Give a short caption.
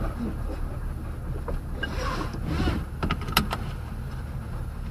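Pickup truck engine idling low, heard from inside the cab, with scattered knocks and clicks in the cabin.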